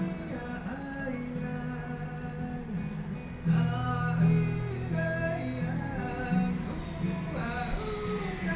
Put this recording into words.
At the roadside, Traffic Sound, Small village